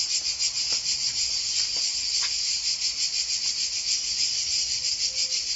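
Insects chirping in a steady, high-pitched trill of rapid pulses, several a second, with a few faint clicks.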